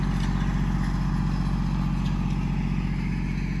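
Kubota L2501 tractor's three-cylinder diesel engine running steadily as it pulls a rake down a gravel driveway.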